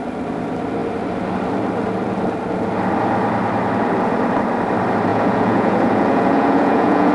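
Diesel engine of a London Routemaster double-decker bus running as the bus drives up, growing steadily louder as it comes close.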